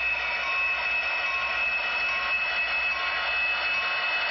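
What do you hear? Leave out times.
Model train rolling past close by: a steady hissing whine.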